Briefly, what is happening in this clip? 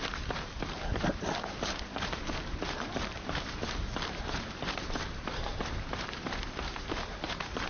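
A runner's footsteps on an asphalt promenade: a steady, quick, even rhythm of footfalls.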